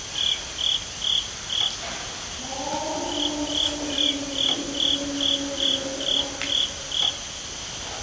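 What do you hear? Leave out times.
Long, low, drawn-out howl-like calls.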